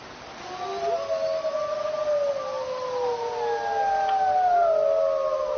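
Several gray wolves howling together in long, overlapping howls that slide slowly downward in pitch, starting about half a second in.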